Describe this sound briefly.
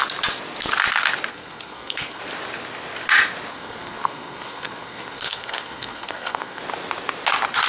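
Sharp plastic clicks and clacks from a Kodak 110 pocket camera being handled.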